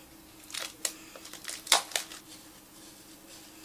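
Utility knife slitting the seal of a cardboard phone box, with the box being handled: a handful of short scrapes and clicks, the sharpest about two seconds in, over a faint steady hum.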